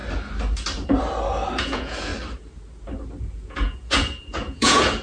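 A man doing a single pull-up on a freestanding pull-up station, breathing hard and straining after a long set. There is a sharp clack as his hands grab the bar, and near the end a louder thud as he drops back to the floor.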